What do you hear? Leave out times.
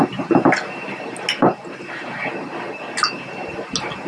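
Close-up hand-eating sounds of cooked crab: fingers pulling meat from the shell, with scattered wet squelches, sharp clicks and chewing.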